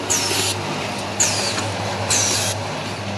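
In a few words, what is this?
packing machine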